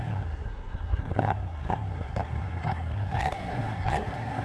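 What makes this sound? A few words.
motorcycle engine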